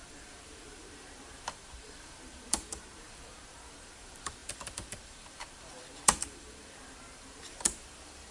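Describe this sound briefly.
Typing on a computer keyboard: irregular, scattered keystrokes as code is entered, over a steady low hum.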